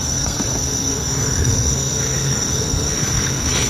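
Insects singing a steady, unbroken high-pitched trill, with a faint pulsing note above it, over a low steady rumble. A brief rushing sound comes near the end.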